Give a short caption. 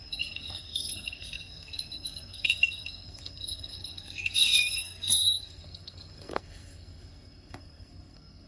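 Dance leg bells (contest bells, sleigh-type bells on a strap) jingling in irregular bursts as they are handled and tied onto the leg.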